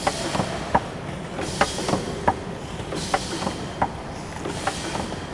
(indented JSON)
{
  "title": "Sound of the steam engine, Bubeneč",
  "date": "2009-12-19 20:21:00",
  "description": "One of recorded sounds of steam engine running in the Ecotechnical Muzeum in Bubeneč.",
  "latitude": "50.11",
  "longitude": "14.40",
  "altitude": "186",
  "timezone": "Europe/Prague"
}